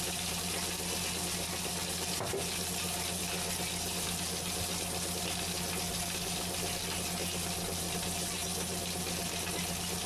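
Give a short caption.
Breaded fish fillets deep-frying in a pot of hot oil: a steady crackling sizzle, with a low steady hum underneath.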